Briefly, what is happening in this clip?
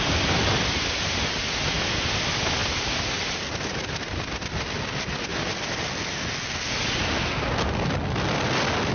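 Wind buffeting the microphone aboard a speedboat running at speed, a loud steady rushing roar with a deep rumble in it.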